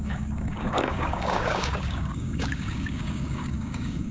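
Hobie Lynx fishing kayak being pushed off a muddy shallow bank with a paddle: irregular splashing and sloshing of water around the hull and paddle, strongest about a second in, over a steady low rumble of wind on the microphone.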